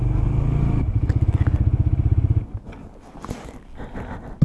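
Motorcycle engine running, settling into a fast even idle beat, then switched off about two and a half seconds in. Scattered light clicks and knocks follow, with one sharp click near the end.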